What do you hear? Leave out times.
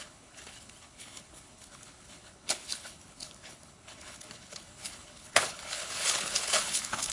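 Small handling noises: scattered light clicks and taps.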